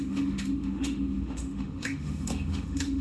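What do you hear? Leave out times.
A person eating from a takeout bowl: chewing, with frequent small clicks of the fork against the bowl and teeth, over a steady low hum.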